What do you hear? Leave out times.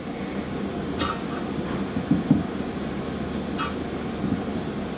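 A metal utensil knocking against a stainless steel mixing bowl as flour is spooned into a yeast dough and whisked in: a few light clinks.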